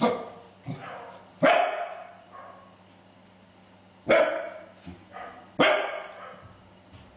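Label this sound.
dog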